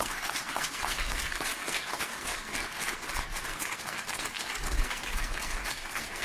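Audience applauding: many people clapping steadily, with a few louder single claps near the start.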